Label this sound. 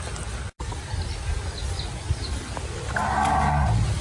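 animal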